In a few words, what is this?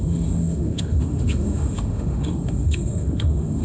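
insects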